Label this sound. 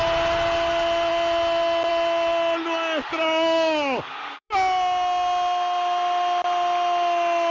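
commentator voice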